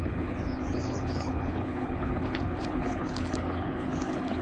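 Steady low hum with a faint steady whine, typical of a kayak's electric trolling motor running, over a soft wash of wind and water.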